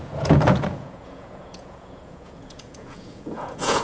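A person slurping noodles from a bowl: a loud, noisy slurp about half a second in and another near the end.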